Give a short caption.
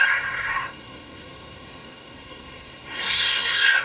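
Infant crying.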